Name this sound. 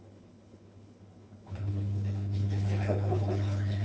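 drain pump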